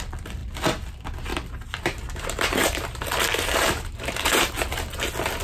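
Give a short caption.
Paper and plastic packaging crinkling and tearing as a kraft-paper mailer is torn open and its plastic-wrapped contents are handled.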